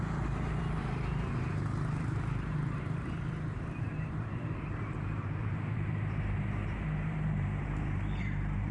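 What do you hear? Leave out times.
Street traffic.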